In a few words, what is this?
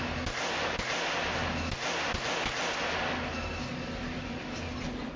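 rifle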